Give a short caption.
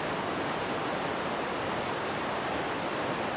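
Waterfall in a mountain valley rushing steadily with loud, even water noise. The level steps up or down slightly a few times.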